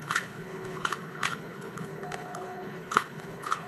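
Plastic Rubik's cube being turned by hand: about five sharp clicks at uneven intervals as its layers snap round.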